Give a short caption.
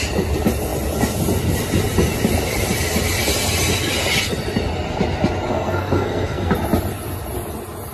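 Amtrak Northeast Regional Amfleet coaches passing close by: steel wheels clattering over the rails under a steady rush.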